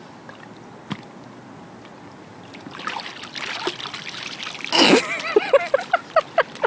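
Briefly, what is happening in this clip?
Light sloshing and scattered small splashes of shallow river water as a Siberian husky wades and noses in the shallows.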